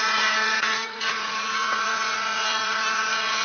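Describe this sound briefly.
Combination jointer-thickness planer running with a steady whine, its spinning cutterhead planing wooden boards as they are fed through, with stretches of noisy cutting.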